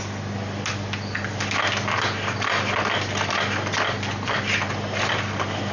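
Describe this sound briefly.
Irregular clicking and rattling from a Catit Senses Play Circuit, a plastic ball track, as a cat paws and bats at the ball and track.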